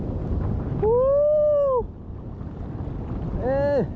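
Surf washing over a sandy beach, with wind on the microphone. Over it come two loud wordless shouts from a man: a long one about a second in that rises then falls in pitch, and a shorter falling one near the end.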